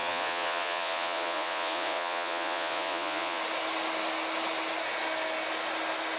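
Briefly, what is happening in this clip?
DeWalt plunge router switching on, whining up to speed, and cutting the wider, shallower housing pocket in a hardwood leg through a jig with a guide bushing.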